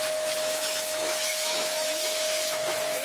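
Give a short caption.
Electric high-pressure washer running: a steady motor whine under the hiss of the water jet spraying against a car's body panels, the spray noise surging and falling as the jet moves.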